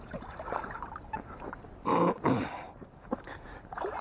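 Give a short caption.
Lake water sloshing and splashing in repeated swishes as the detector coil and scoop are swept and worked through shallow, muddy water.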